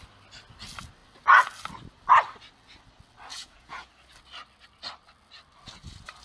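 German Shepherd barking as it snaps at a spray of water from a hose. Two loud barks come close together about one and a half seconds in, with shorter, fainter yips around them.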